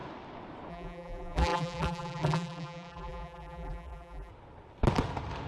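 Aerial firework shells bursting: three sharp bangs about half a second apart, then, after a lull of low rumble, a quick cluster of bangs near the end.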